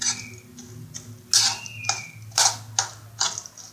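A hand mixing grated cabbage and carrot with mayonnaise in a plastic bowl: irregular wet clicks and squelches, with two sharper slaps about a second and a half and two and a half seconds in.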